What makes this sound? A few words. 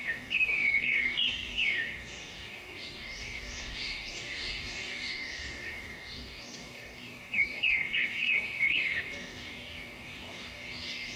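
bird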